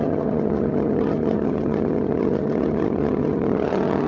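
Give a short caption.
KTM 990 Supermoto's V-twin engine through a LeoVince SBK aftermarket silencer, pulling at fairly steady revs while riding.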